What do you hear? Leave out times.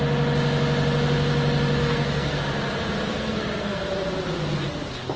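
Boat travel lift's engine running steadily at raised speed.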